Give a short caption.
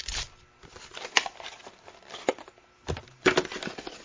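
A cardboard trading-card hobby box being torn open and its foil card packs crinkling as they are handled and stacked, in irregular bursts of tearing, rustling and light clicks.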